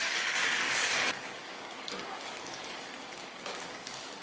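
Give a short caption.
Small bajji-style batter fritters deep-frying in hot oil in a kadai.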